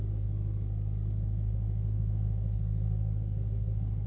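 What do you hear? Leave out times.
BMW E90 M3's V8 idling through a Meisterschaft GT exhaust after a cold start: a low, even drone that holds steady throughout.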